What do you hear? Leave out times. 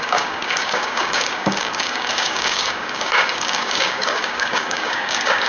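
Crinkling and rustling of plastic packaging being unwrapped by hand.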